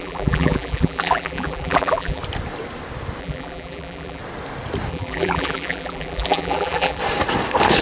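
Kayak paddling: the paddle dipping and splashing in the lake, with wind gusting on the microphone at the start and a louder burst of noise near the end.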